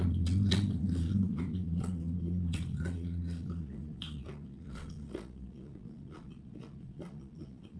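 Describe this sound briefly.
Close-miked ASMR eating: a person biting and chewing chicken and fried tofu, with many short crunches and wet mouth clicks.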